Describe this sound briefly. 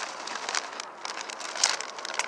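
Crunchy Flamin' Hot Cheetos being chewed close by in a series of sharp, irregular crunches.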